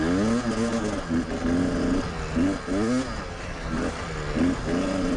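KTM 300 TPI two-stroke enduro motorcycle engine revving up and down over and over under the rider's throttle, over a steady hiss.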